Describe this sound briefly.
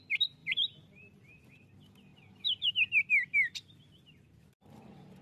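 Common iora (cipoh) singing.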